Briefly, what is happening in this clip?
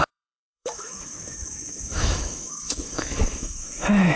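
A steady high insect drone from the riverside forest.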